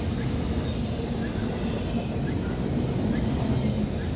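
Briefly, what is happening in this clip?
Loaded double-stack intermodal well cars of a freight train rolling past at close range, a steady rumble of steel wheels on the rails.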